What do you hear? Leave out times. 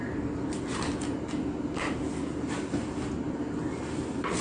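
Hands handling a cardboard album box and its paper contents: scattered taps, clicks and paper rustles.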